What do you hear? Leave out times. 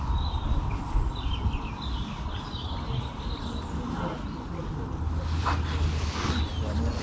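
Birds chirping in short repeated calls, over a steady low outdoor rumble.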